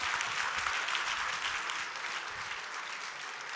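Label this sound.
applause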